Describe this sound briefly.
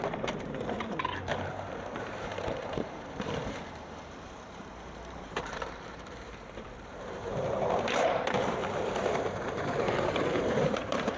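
Skateboard wheels rolling on stone paving, broken by sharp wooden clacks of the board popping and landing.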